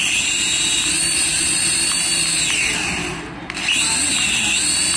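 Toy RC helicopter's small electric motors spinning its rotors, held in the hand: a high whine that rises in pitch about a second in and winds down near three seconds. It spins up again about a second later.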